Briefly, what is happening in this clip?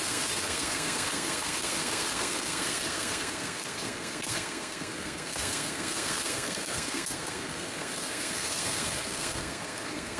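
Banana plant leaves and stems rustling and thrashing, with several sharp cracks, as a wild red-flowered banana plant is pulled and cut to bring down its fruit bunch.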